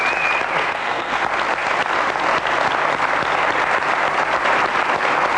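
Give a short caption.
Studio audience applauding steadily, a dense patter of many hands clapping, welcoming a guest just introduced.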